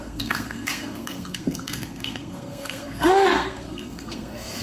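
Crisp panipuri shells crackling in short, sharp clicks as they are cracked open by fingers and chewed. A brief voice sound comes about three seconds in.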